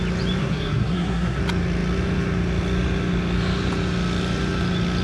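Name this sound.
mechanical hum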